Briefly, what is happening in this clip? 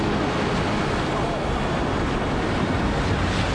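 Whitewater of a high-water river rapid rushing and churning around the raft, a loud, steady rush with no breaks.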